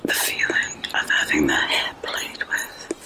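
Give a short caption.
A woman whispering close into the microphone in short breathy phrases, with a few sharp hissy bursts.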